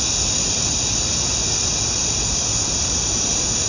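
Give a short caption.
Outdoor insect chorus: a steady high-pitched buzzing drone that slowly swells and eases.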